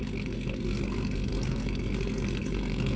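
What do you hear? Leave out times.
2000 Chevrolet Silverado's 4.8-litre V8 idling steadily through a 3-inch exhaust, heard right at the dual tailpipes.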